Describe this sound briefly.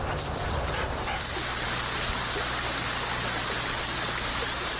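Running water from a snow-banked creek, a steady hiss.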